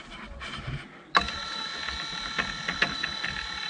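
Ford Ka windscreen-wiper motor switched on about a second in, running on its slow-speed winding and turning a bicycle chain sprocket through a plastic drive gear: a steady whine with a couple of clicks from the drive.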